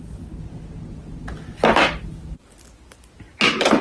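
Two short handling noises about a second and a half apart, over a faint steady room hum that cuts off suddenly between them at an edit.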